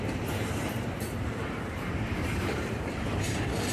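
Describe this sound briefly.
Freight train's intermodal well cars rolling past with a steady rumble of steel wheels on the rails, broken by irregular sharp clacks.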